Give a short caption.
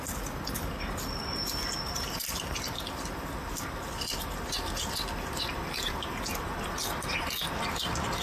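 A cat biting off and chewing blades of cat grass: faint, irregular crisp snips and crunches over quiet room tone.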